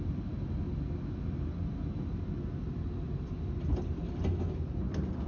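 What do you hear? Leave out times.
Tram running, heard from inside the car: a steady low rumble of wheels on rails.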